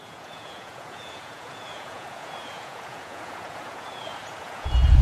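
Steady rushing water of a waterfall, with faint short high chirps now and then. A deep low rumble swells in about four and a half seconds in.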